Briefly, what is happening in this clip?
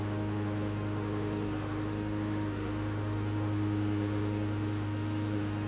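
Petrol lawn mower engine running at a steady speed, an unbroken hum.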